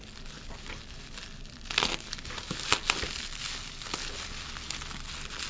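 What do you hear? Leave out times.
Plastic bubble wrap crinkling and rustling as it is unwrapped by hand.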